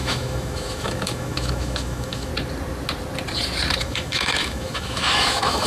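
Paper catalog page being handled and turned: faint scattered clicks and rustles, then a louder, crisp rustle about four seconds in and more rustling near the end as the page is flipped.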